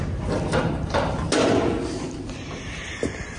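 A few light knocks and clicks, with one louder clatter about a second in, then only faint background.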